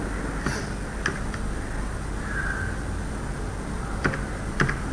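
A few scattered computer keyboard key presses over a steady low hum, with a short faint high sound about halfway through.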